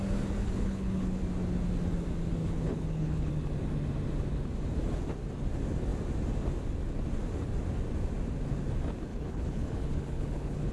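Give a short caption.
Suzuki GSX-S1000F's inline-four engine cruising at a steady speed, a low steady hum under heavy wind noise on the microphone.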